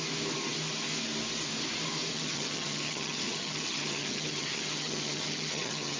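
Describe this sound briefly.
Shower running: a steady, unbroken spray of water falling, an even hiss that does not change.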